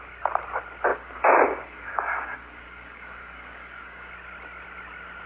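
Hiss of the Apollo air-to-ground radio link, with nothing above a fairly low cutoff. A few faint clicks and a short, loud burst of noise come about a second in, then the hiss settles to a steady level with a faint steady tone running through it.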